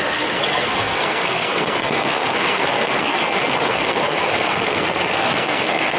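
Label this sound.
rain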